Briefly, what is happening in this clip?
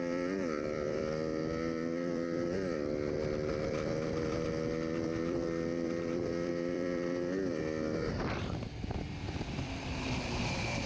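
Suzuki Raider 150 single-cylinder four-stroke engine, running on a Koso EVO 30mm flat-slide carburettor. It runs at low speed.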